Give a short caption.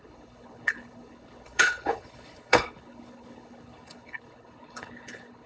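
Kitchen bowls and utensils clinking and knocking as beaten eggs are added to a mixing bowl of creamed oil and sugar: a few light knocks.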